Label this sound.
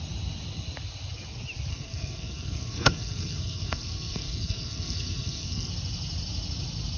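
golf club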